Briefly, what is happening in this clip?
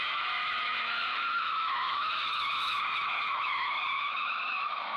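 A car doing donuts, its tyres squealing in one long continuous squeal while the engine revs up and down underneath.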